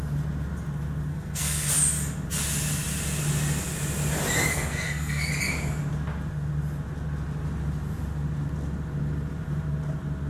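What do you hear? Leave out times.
Inside an ER2 electric multiple-unit carriage as it pulls away from the station.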